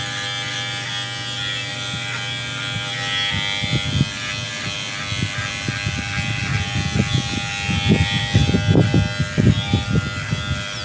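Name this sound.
hair clippers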